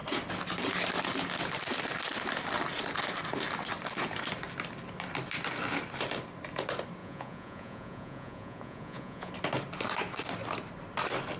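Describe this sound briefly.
Silver foil snack bag from a box of Ottotto crackers being opened and handled, crinkling in irregular bursts with short pauses between them.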